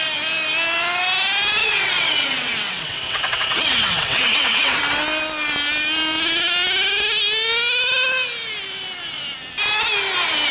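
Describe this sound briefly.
Radio-controlled model motorcycles racing, their small engines buzzing in a high pitch that rises and falls again and again as they accelerate, brake and pass by. At times more than one bike is heard at once.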